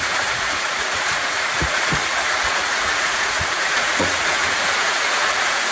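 Steady background hiss, with a few faint soft knocks about two seconds in and again about four seconds in.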